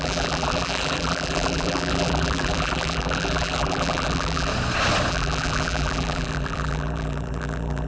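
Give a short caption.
Onboard sound of an RC rally car.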